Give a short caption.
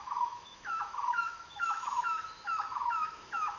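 Red-headed trogon calling.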